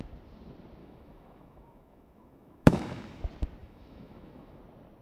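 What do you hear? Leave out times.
Aerial firework shells bursting.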